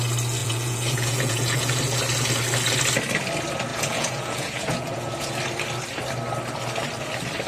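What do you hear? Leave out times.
Electrolux top-load washing machine filling with water to a higher level over a full load of clothes.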